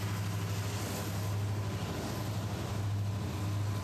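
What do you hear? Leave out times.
Norfolk Southern diesel helper locomotives passing, their engines droning low.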